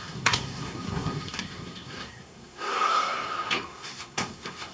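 A man breathing heavily and snorting as he bends over, with a few light clicks and knocks of things being handled.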